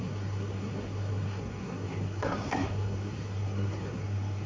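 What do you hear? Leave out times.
Kitchen handling sounds at a small fridge: a few sharp knocks and clatters of the door and plastic food containers being set on the counter.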